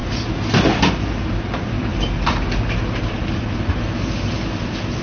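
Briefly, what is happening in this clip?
Background noise of a restaurant dining room: a steady low rumble with a few short knocks and clatters.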